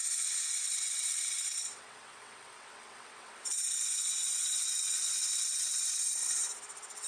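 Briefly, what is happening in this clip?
Wood lathe running with a steady hum while the cutter of a sphere-turning jig makes three cutting passes across the spinning sumac blank.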